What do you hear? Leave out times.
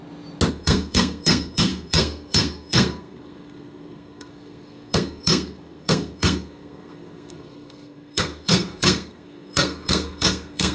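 Hammer striking a roll pin punch, driving tight-fitting steel roll pins through a side sling mount on an AR-15 front sight base.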